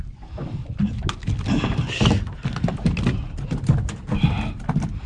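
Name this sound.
boat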